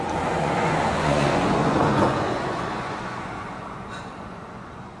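A road vehicle driving past, its noise swelling to a peak about two seconds in and then fading away.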